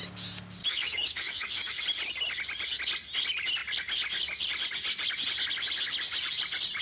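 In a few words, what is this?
birds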